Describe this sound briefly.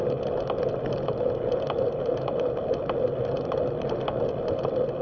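Riding noise picked up by a bike-mounted camera rolling on a paved path: a steady rumble of tyres and wind.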